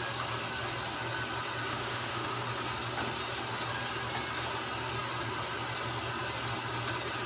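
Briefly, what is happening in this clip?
Rice sizzling in a nonstick wok as it is stirred and turned with a slotted spatula. The spatula scrapes and now and then taps sharply on the pan, over a steady low hum.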